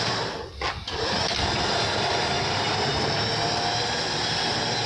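9,000-lb electric winch running under load, hauling a drag car up aluminium ramps: a steady mechanical drone that dips briefly about a second in, with a click soon after.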